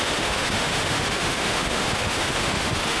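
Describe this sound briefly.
Small electric blade grinder running steadily as it grinds rice into flour.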